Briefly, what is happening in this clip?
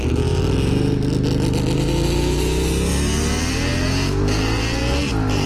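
Kawasaki H2 three-cylinder two-stroke engine of a custom chopper accelerating hard through the gears. Its pitch climbs and drops back at each upshift, over and over.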